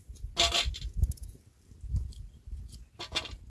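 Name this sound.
clinking objects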